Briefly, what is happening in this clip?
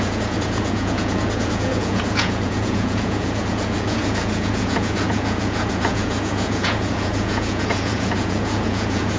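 Hand rubbing over a graphite pencil drawing on paper, over a steady low hum, with a couple of faint ticks.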